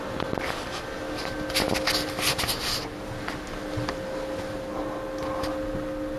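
Handling noise from a handheld camera being carried and swung about: a couple of sharp clicks about half a second in and a spell of rustling around two to three seconds in, over a steady low hum.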